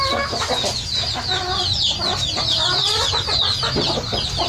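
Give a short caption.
Chickens clucking, over a constant rapid run of high, falling chirps.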